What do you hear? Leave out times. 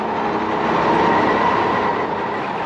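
Go-kart engine revving up and easing off in repeated swells.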